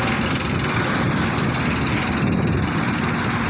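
Wind buffeting an exposed microphone: a steady, fluttering low rumble.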